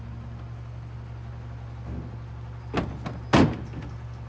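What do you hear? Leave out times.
McNeilus rear-loader garbage truck idling with scattered knocks and thuds as bulky furniture goes into the hopper.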